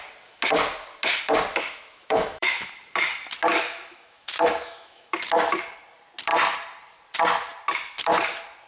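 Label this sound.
wood chopping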